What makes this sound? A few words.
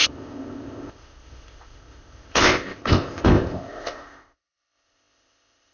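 shower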